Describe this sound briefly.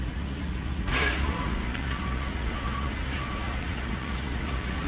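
Propane-powered Yale forklifts running with a steady low engine rumble.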